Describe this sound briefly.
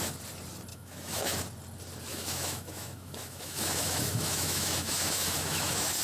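Lengths of printed cloth rustling and swishing as they are unfolded, shaken out and laid down by hand, in irregular bursts.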